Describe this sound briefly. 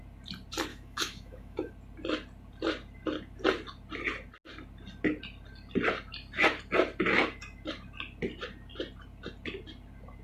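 A person chewing rice and salted fish close to the microphone.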